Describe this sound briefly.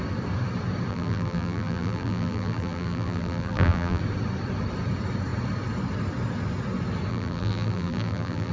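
Steady low background hum.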